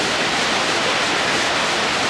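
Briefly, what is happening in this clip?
Kegon Falls, a tall waterfall, pouring down onto rock: a loud, steady, even rush of falling water.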